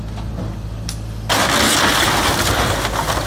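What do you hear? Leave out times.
A Hyundai hydraulic excavator running while its grapple tears apart a wooden cabin: four long bouts of loud crashing and splintering of wood and corrugated sheeting over the steady hum of its engine.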